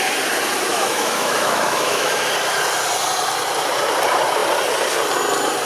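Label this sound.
engine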